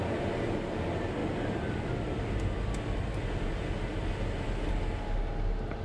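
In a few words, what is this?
turboprop engine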